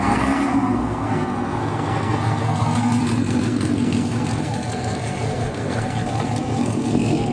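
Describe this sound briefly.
Chevrolet Camaro 1LE engine running through its MPP active exhaust, idling and creeping at low speed with a steady burble. The note swells briefly a couple of times early on, and a few short knocks sound over it.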